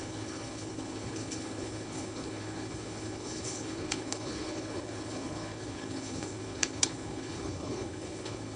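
Two 3D printers running, a steady mechanical hum with several constant tones. A few sharp clicks sound about six and a half seconds in and again twice near the end.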